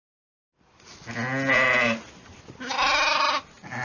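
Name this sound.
sheep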